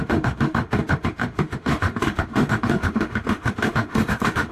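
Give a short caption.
The small folding saw blade of a Plano multi-tool cutting a thin wooden stick in quick back-and-forth strokes.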